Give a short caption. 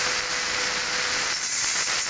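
Fiber laser cutting 1.5 mm film-covered stainless steel with compressed-air assist gas.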